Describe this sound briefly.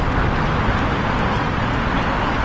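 Steady outdoor background noise: a continuous low rumble with a hiss above it and no distinct events.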